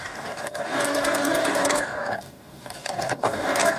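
Rotary telephone dial being turned and spinning back, a whirring with rapid even clicking, twice, with one sharp click during the second turn.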